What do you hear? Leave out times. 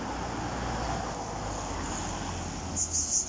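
Steady low rumble of distant road traffic.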